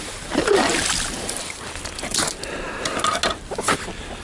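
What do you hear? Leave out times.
Hand ice auger drilling through river ice.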